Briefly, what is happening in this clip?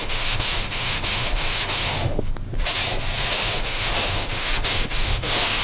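A fabric eraser rubbing chalk off a blackboard in quick back-and-forth strokes, played in reverse.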